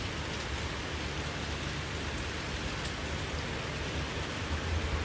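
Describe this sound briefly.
Steady hiss of rain falling.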